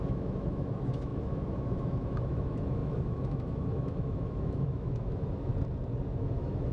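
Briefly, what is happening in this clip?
Cabin noise of an Embraer 190 taxiing: its General Electric CF34-10E turbofans run steadily at taxi power under the low rumble of the airliner rolling along the taxiway.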